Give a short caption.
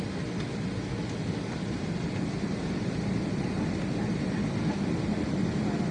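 Steady, even cabin noise of a Boeing 737 jetliner on final approach, the engine drone and rushing air heard from inside the cabin as it descends low over the runway just before touchdown.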